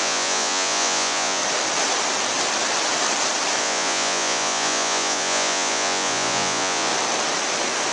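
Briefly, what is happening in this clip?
Steady rain falling in a forest: an even, loud hiss that holds without a break, with no single drops standing out.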